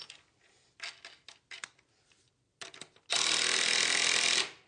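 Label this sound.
hammer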